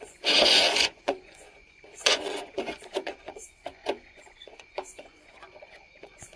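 Plastic scraping and clicking as hands work the contactor block of a water-pump motor starter: two short, loud rasps about half a second and two and a half seconds in, with light clicks between them.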